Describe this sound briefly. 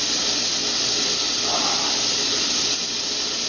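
Steady sizzling of onions, garlic and carrots frying in a pan, with a couple of light knife taps on a wooden cutting board as beef is diced.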